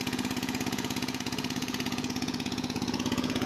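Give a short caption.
Small single-cylinder engine of a walk-behind mud-boat power tiller running steadily as it works a flooded rice paddy, a constant engine note with its low rumble dropping away and coming back a few times.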